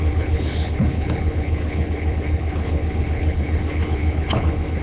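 Hands working the parts of a plastic backpack sprayer: quiet handling noise with a few soft clicks, over a steady low hum.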